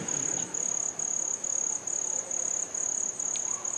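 Crickets chirping in a steady, high-pitched pulsing trill, several pulses a second.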